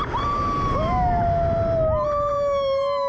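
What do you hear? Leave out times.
People screaming as a reverse-bungee slingshot ride launches them into the air, with wind rushing over the microphone.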